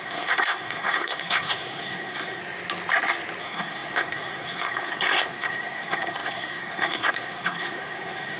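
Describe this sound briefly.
Soft slime being squeezed, folded and stretched by hand: irregular sticky pops, clicks and crackles.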